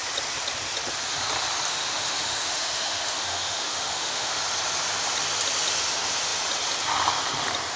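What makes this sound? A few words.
car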